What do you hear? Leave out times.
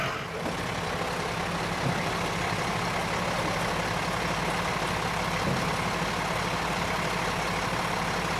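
Diesel engine of a heavy tow truck idling steadily, changing abruptly a few times.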